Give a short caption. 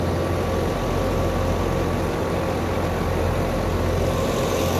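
A New Holland Ghazi tractor's diesel engine runs at a steady speed, driving a wheat thresher through its PTO shaft. The engine and the thresher together make a steady, even drone.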